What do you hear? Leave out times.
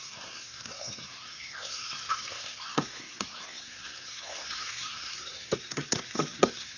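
Marinated chicken sizzling in a wok, with clusters of sharp clanks and scrapes from a metal spoon against the steel bowl and the pan.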